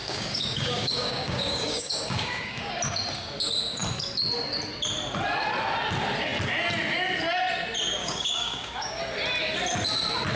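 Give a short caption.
Sneakers squeaking repeatedly on a hardwood gym floor and a basketball bouncing during play, with players' shouts echoing through the hall.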